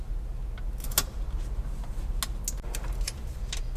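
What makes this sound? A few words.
handling noise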